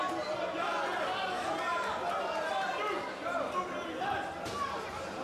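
Crowd of spectators and corner crews talking and calling out at ringside during a kickboxing bout, many voices overlapping at a steady level. A couple of faint sharp knocks, strikes landing, sound about four and a half seconds in.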